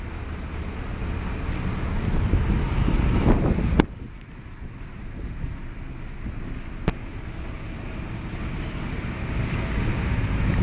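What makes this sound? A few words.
excavator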